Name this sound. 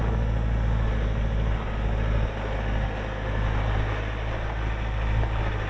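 tractor engine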